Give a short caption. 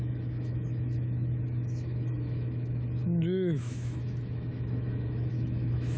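Steady low hum of a train heard inside the passenger car, under a man's few short, slow spoken phrases.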